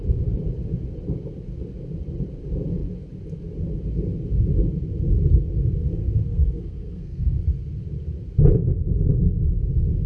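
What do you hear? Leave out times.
Thunder from a lightning strike about 4.3 km away.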